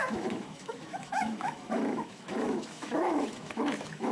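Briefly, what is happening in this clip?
Puppies play-fighting: many short growls and yips.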